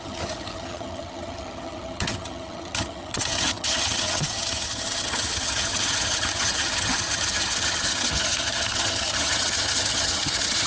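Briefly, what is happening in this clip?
Stick-welding arc crackling and hissing as a bead is run along a crack in a steel loader bucket. After a few sharp clicks.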